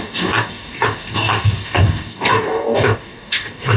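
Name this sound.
kitchen utensils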